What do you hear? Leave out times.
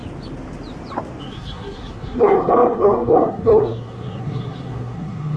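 Chicks peeping: many short, high cheeps throughout.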